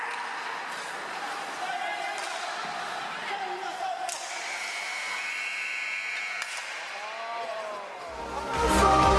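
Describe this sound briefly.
Ice hockey game in play: sticks and puck giving repeated short clacks and knocks, some against the boards, over scattered voices of players and spectators.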